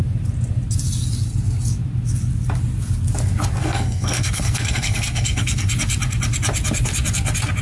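Plastic scratcher rubbing the latex coating off a Texas Loteria scratch-off lottery ticket in rapid back-and-forth strokes. It is sparse at first and turns into steady fast scratching about halfway through, over a low steady hum.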